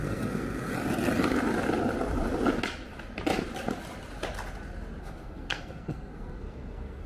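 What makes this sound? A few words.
skateboard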